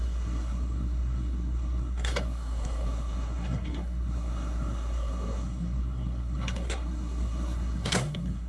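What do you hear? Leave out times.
Diesel engine of a tracked excavator running with a deep, steady drone while the machine moves, with sharp clanks and knocks from the tracks and steelwork and a whine from the hydraulics.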